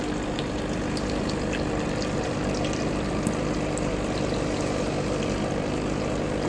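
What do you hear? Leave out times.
Aquarium pump humming steadily, with water bubbling and trickling in the fish tank.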